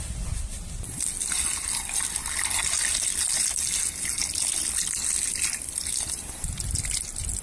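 Water pouring from a metal canteen into a wooden bowl of vegetables, splashing and trickling over them. It starts about half a second in and stops near the end.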